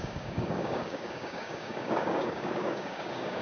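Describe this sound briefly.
Passenger train running on the rails, heard from an open coach window: a steady rumble of wheels on track with rhythmic surges, and a thin high wheel squeal as it rounds a curve.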